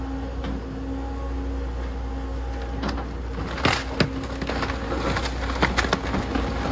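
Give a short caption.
Tracked CAT excavator running with a steady engine hum while its bucket tears apart a wood-frame house: timber cracks and splinters and debris crashes down.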